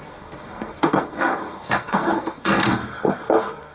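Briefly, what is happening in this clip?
Irregular small clicks, taps and scrapes of hands and a soldering iron working on a circuit board held in a PCB holder, bending component leads and soldering them.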